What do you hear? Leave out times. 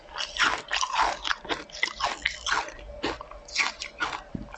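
Close-miked biting and crunching of hard pink spoon-shaped sweets coated in green powder: many sharp crackling bites and chews in quick succession, over a faint steady hum.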